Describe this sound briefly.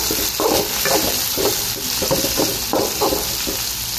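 Onions, tomatoes and garlic sizzling in hot oil in a metal pan, stirred with a metal spatula that scrapes the pan in quick repeated strokes.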